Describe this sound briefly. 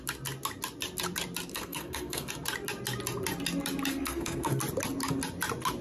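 Metal spoon beating raw eggs in a ceramic bowl.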